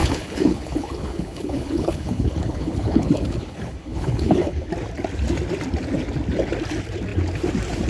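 Small waves lapping and sloshing at the water's edge, an uneven low splashing.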